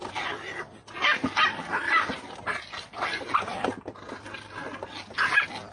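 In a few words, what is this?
dog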